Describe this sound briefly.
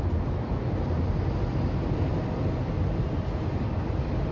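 Steady road and engine noise of a car driving at highway speed, heard inside the cabin, with a deep, even rumble.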